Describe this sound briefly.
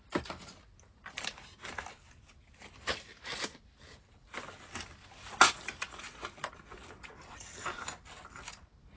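Craft knife scraping and cutting into the wooden planking of a model ship's hull to open a gun port, with scattered clicks and knocks of small tools being handled.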